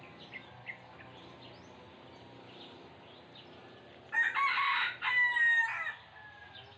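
A rooster crowing once, about four seconds in: a loud call of about a second and a half ending in a slightly falling tail. Faint short bird chirps before it.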